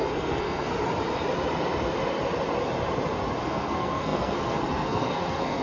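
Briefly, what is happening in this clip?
A Tokyo Metro Tozai Line subway train pulls out of the platform. Its motor whine rises in pitch as it accelerates, and its running noise slowly fades as it leaves.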